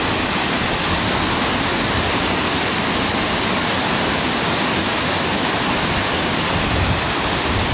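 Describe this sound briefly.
An 88-metre waterfall falling onto rocks: a loud, steady, unbroken rush of water, with some uneven low rumble underneath.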